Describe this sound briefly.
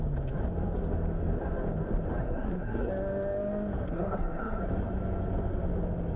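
Toyota Celica rally car's engine heard from inside the cockpit under hard acceleration on a stage. The revs climb and fall again and again through gear changes and braking for corners, over a constant low rumble of road and drivetrain noise.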